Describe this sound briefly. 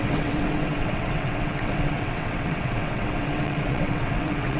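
John Deere 6155R tractor running steadily, driving a PTO-powered winged topper as it cuts rushes, heard from inside the cab: an even drone with a constant hum.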